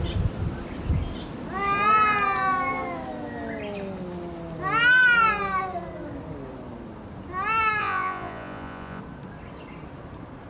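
Cats yowling at each other in a territorial stand-off before a fight. There are three drawn-out yowls that rise and fall in pitch, about one and a half, four and a half and seven and a half seconds in, the middle one loudest, over a long low growl that slowly sinks in pitch.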